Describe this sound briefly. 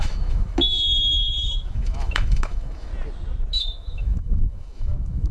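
Referee's whistle.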